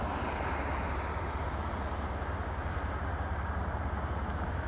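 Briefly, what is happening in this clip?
Car in a parking lot.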